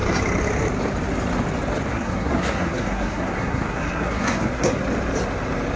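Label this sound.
tractor engine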